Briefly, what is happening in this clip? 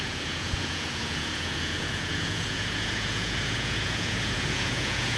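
Steady hiss of rain and wet-street city traffic over a low rumble, slowly growing louder.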